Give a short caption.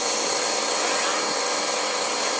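Portable bandsaw sawmill's gasoline engine running as the band blade cuts along a log, broken by a couple of abrupt cuts in the sound.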